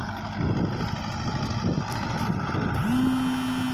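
Mahindra 575 International tractor's engine running steadily under load as it pulls a seven-foot rotavator through the soil, the tractor untroubled by the load. About three seconds in, a steady higher tone joins for about a second.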